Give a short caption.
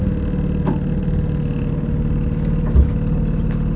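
A small sailboat's auxiliary motor running steadily at low speed as the boat motors in to dock.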